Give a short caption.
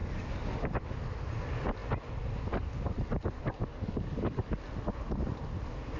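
Wind rushing over the microphone of a camera on a moving mountain bike, with the tyres hissing on wet asphalt and scattered rattles from the bike.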